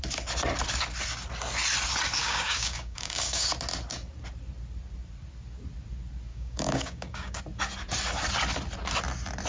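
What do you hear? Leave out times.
Pages of a hardcover picture book being handled and turned.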